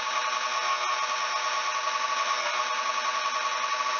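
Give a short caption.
Lionel postwar No. 97 coal elevator's small electric motor running steadily with a whine, driving the bucket chain, now fitted with a new top bearing plate to cure its noise.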